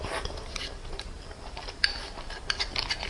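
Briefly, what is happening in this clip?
A person chewing and biting food close to the microphone: a steady run of sharp wet mouth clicks and small crunches.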